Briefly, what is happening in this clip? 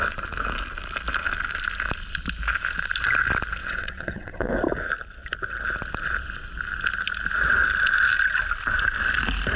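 Muffled, steady water noise from a camera held underwater in the shallows, with low rumble and gurgling.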